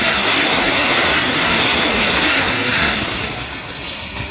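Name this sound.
freight train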